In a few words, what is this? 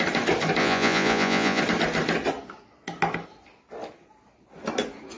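sewing machine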